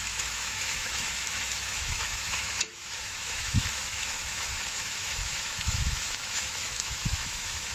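Turkey breast chunks sizzling steadily as they fry in hot oil in a cast-iron Dutch oven, while tongs press the meat down. A few dull low thumps come through the sizzle.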